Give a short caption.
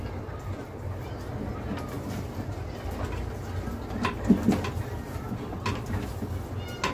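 Small scattered clicks and knocks of hands handling and connecting electrical wiring inside a boat's steering console, over a steady low hum.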